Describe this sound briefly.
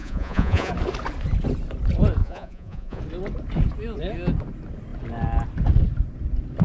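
Wind buffeting the microphone and choppy lake water lapping against a bass boat's hull, with scattered small knocks and clicks.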